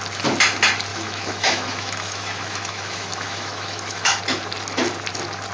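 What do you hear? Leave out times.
A pot of vegetables for Indian base gravy at a rolling boil: steady bubbling with irregular pops of bursting bubbles, over a low steady hum.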